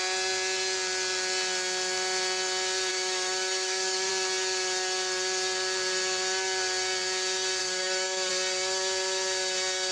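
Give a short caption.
OS 46AX two-stroke glow engine on a model airplane running at a steady speed, held on a rich needle setting for break-in.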